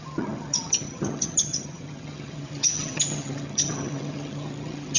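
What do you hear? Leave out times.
Baby macaque giving short, high-pitched squeaks in three quick clusters of three to five, cries the title puts down to hunger for milk.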